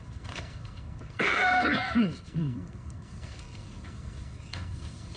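A person coughs and clears their throat once, a harsh burst about one and a half seconds in that lasts about a second and trails off.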